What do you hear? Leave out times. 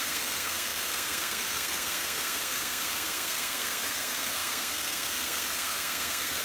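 Small rocky stream running over low cascades: a steady, even rush of water with no changes.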